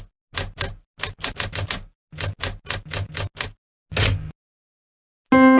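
Manual typewriter keys striking in four quick runs, about seventeen clacks in all, then one longer clack about four seconds in. Soft piano notes come in near the end.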